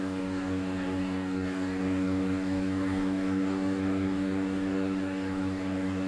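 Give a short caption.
Twin Pratt & Whitney PT6A turboprops and propellers of a DHC-6-300 Twin Otter droning steadily, heard inside the cockpit on final approach: a steady hum built of several strong low tones.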